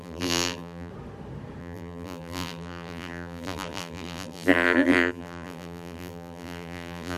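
Desk-top handling of paper sticker sheets and a planner: light taps, scrapes and rustles, with a louder short rustle a little past halfway.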